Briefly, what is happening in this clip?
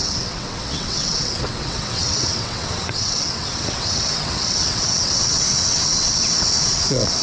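Cicada singing.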